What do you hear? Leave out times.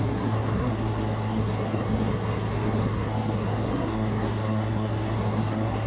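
Steady low drone of a Zenith STOL CH 701's 100-hp Rotax 912ULS flat-four engine and propeller in flight, with rushing air.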